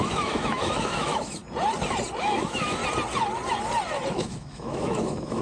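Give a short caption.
Traxxas TRX-4 Land Rover Defender RC crawler's electric motor and gears whining, the pitch rising and falling with the throttle.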